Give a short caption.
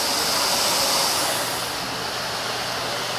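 Vacuum cleaner running steadily with a hard-floor tool.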